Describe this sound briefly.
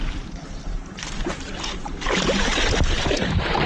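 A hooked salmon thrashing in a landing net at the water's surface, splashing hard in two bouts.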